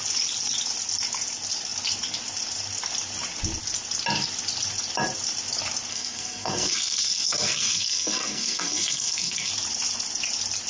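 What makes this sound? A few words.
frying oil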